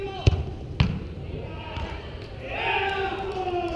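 A soccer ball being kicked: two sharp thumps about half a second apart. Voices shouting follow near the end.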